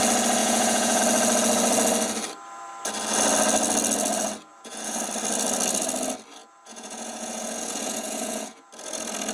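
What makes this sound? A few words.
wood lathe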